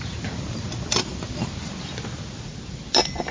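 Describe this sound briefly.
Steel crucible, made from a length of rectangular hollow section with welded-on feet, clinking several times in quick succession against brick paving as it is handled and stood upright, with a short metallic ring after each knock.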